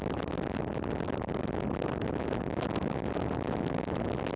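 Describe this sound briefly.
Wind rushing over an action camera's microphone, with bicycle tyres rattling over gravel, on a fast coasting descent down a dirt track.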